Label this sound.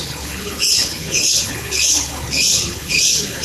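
chirping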